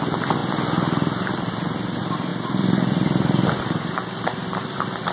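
Bobcat purring steadily, a low rapid rumble that swells a little in the middle, with scattered soft clicks as she suckles on a pillow.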